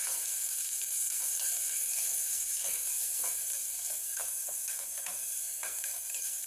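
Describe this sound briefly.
Sliced onions sizzling in hot oil and ghee in a pressure cooker, stirred with a steel ladle that scrapes and clicks against the pot now and then.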